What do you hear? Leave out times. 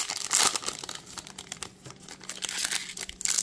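Foil-wrapped Topps Chrome trading-card packs being torn open and handled: irregular crinkling and ripping of the wrappers throughout. A faint steady low hum sits underneath.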